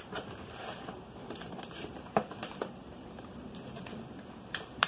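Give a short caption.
Cardboard box and plastic packaging of a computer fan kit being opened and handled.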